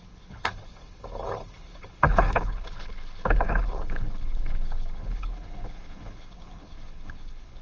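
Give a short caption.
Knocks and clunks on a plastic fishing kayak and water sloshing at the hull while an angler fights and lands a bass.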